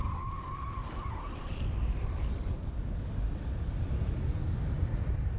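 Longboard's urethane wheels squealing in a hand-down slide: one steady, high squeal for about a second and a half, starting just after the start, over steady rushing wind and road rumble.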